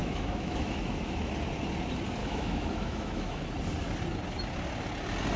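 Diesel engines of small cargo trucks running as they drive up a steel ferry loading ramp: a steady low rumble.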